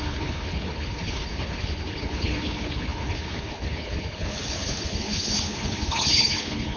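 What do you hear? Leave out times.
Approaching MEMU (mainline electric multiple unit) train: a steady low rumble, with its horn sounding five long blasts.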